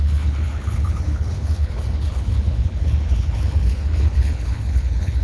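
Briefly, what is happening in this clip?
CSX freight train of anhydrous ammonia tank cars rolling past, its wheels on the rails making a steady low rumble.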